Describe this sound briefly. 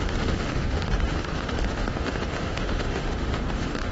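Steady rain falling.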